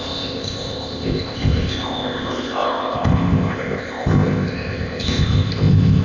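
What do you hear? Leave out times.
A basketball bouncing repeatedly on a sports-hall floor during play, with players' voices calling out, all echoing in a large hall.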